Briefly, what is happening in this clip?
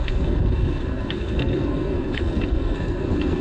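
Wind rumbling on the microphone of a moving bicycle on a road.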